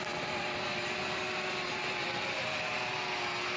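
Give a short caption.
MJX Bugs 3 quadcopter's brushless motors and propellers whirring steadily as it hovers in GPS position hold: a steady hum with several clear pitches that grows gradually louder.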